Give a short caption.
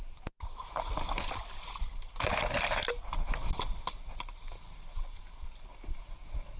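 Water sloshing and splashing around an inflatable kayak as the paddler climbs out into the shallows at a muddy bank.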